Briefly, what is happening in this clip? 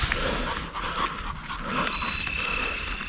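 A hunting setter panting close by, with scattered clicks of movement and footsteps.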